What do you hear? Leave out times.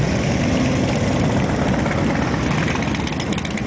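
A line of cruiser motorcycles riding slowly past one after another, their engines running together without a break.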